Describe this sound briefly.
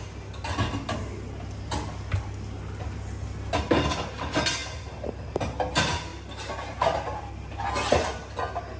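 Irregular clinking and clattering of containers and the metal wire shelves of a pull-out kitchen pantry rack being rummaged through, over a steady low hum.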